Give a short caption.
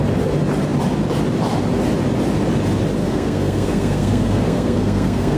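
Steady low hum and rumble of laundromat washing machines and dryers running, loud and unbroken.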